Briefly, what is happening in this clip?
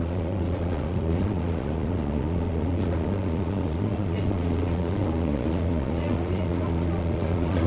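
VDL Citea CLF 120 city bus underway, heard from inside.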